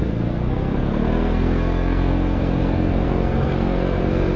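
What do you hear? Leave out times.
Yamaha XMAX 300 scooter's single-cylinder engine idling while stopped.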